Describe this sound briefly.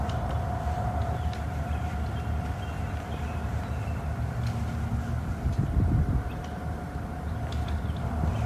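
Outdoor background.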